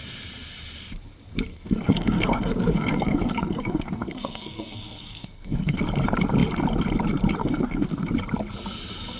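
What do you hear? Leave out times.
Scuba diver breathing through a regulator underwater, recorded close at the diver's face: a short hissing inhale.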